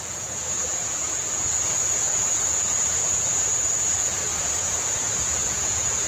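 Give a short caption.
Insect chorus buzzing steadily at a high pitch.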